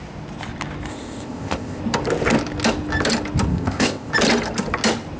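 Quick, irregular clicking and rattling from the mower's handle controls and newly fitted cables being handled and worked, starting about two seconds in.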